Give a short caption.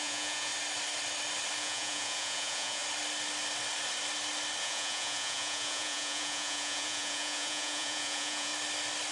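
Two high-speed spindles of a 1325 double-spindle CNC router running steadily while their V-bits engrave a board. It is a constant, even whine and cutting hiss with a steady low tone underneath.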